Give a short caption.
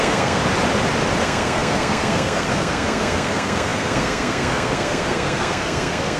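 Pistyll Rhaeadr waterfall and the river cascades below it.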